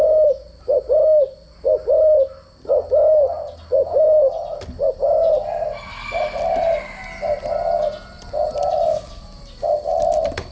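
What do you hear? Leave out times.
Spotted dove cooing.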